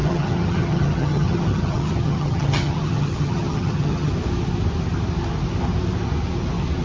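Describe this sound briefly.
Gillig Low Floor transit bus heard from inside the passenger cabin while it drives: a steady low engine and road rumble.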